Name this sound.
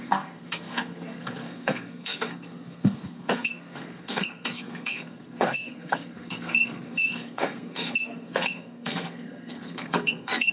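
dishes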